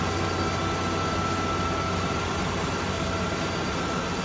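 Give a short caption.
John Deere tractor on Soucy tracks running steadily while pulling a Vlaming double-net bulb planter through a field, with a continuous engine drone.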